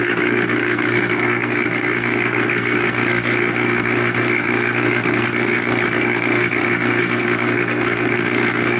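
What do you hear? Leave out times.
The compressor of a 120-volt window air conditioner running on 240 volts, double its rated voltage, makes a loud, steady buzzing hum.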